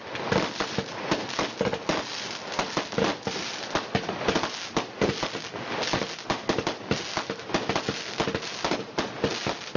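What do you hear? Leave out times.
Weco Pyro Tec Pro compound fireworks battery firing continuously.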